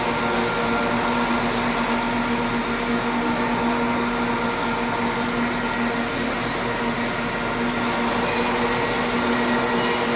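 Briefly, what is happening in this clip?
Station platform ventilation blowers, which extract diesel fumes, running with a loud, steady whirring hum, several tones held beneath the rush of air. A Class 323 electric train pulls in underneath.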